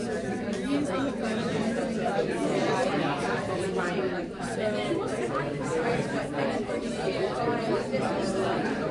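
A classroom of students all talking to one another at once, an unintelligible babble of many overlapping voices.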